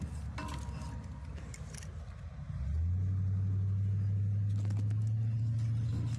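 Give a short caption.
Road traffic.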